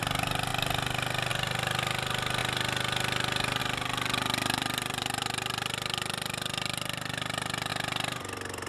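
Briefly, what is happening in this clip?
Kubota ZT140 single-cylinder diesel engine of a two-wheel walking tractor running steadily with a knocking clatter as it drives the spinning wheels through deep mud.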